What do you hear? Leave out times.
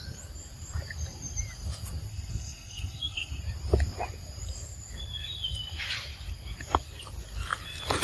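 Forest ambience: birds chirping over a low rumble.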